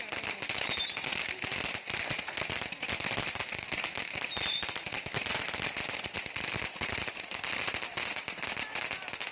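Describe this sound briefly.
Firecrackers and fireworks going off nonstop at close range, a dense crackle of rapid sharp bangs with no pause.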